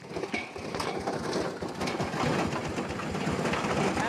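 Cassava being ground: a dense, irregular clatter of rattling and crunching.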